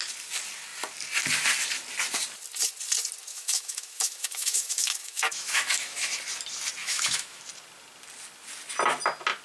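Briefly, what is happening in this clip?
Small rusty steel parts of an old Graco hand pump being scraped and handled.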